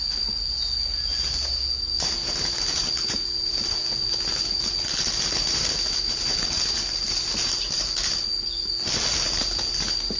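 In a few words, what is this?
dove wings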